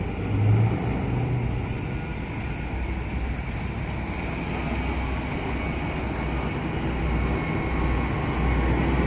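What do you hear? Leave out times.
Scania R500 V8 diesel truck engine with an open-pipe exhaust, running under way and growing steadily louder as the truck approaches.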